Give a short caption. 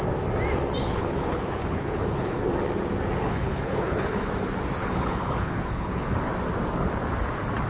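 Steady low rumble of vehicle traffic mixed with wind on the microphone.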